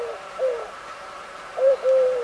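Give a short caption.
A dove cooing.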